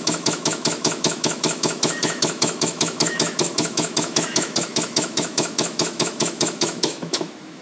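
An engine making an even, rapid clapping knock, about five a second, that stops fairly suddenly about seven and a half seconds in.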